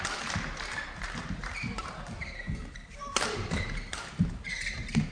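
Badminton rally on an indoor court: sharp cracks of rackets striking the shuttlecock, short high squeaks of shoes on the court floor, and feet thudding as the players move and lunge.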